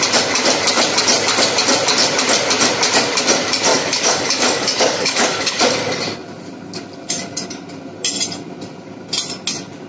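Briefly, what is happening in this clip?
Power hammer pounding a hot Damascus steel billet.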